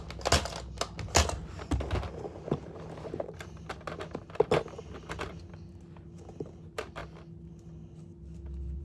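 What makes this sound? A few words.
toy gun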